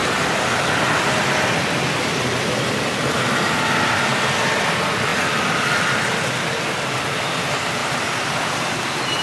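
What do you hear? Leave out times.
Steady wash of heavy rain mixed with the distant running of jet airliner engines on an airport apron.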